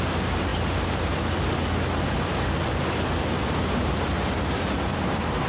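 Steady drone of highway traffic, an even rushing rumble with no breaks.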